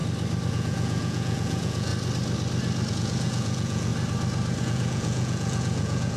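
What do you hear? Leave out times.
GE diesel freight locomotive running steadily at low throttle as it creeps closer: a deep, even engine drone with faint steady whines above it.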